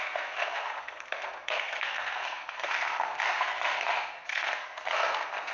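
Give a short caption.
Large hollow plastic building blocks clattering and knocking together as hands stir and shuffle a pile of them.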